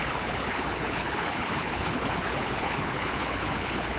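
Fast, shallow mountain stream rushing over rocks, with a steady, even sound of water.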